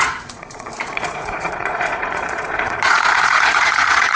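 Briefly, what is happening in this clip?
Glass marbles rolling down a wavy wooden track and clattering into the plastic bed of a toy truck, clinking against one another. They come in several bursts of rattling.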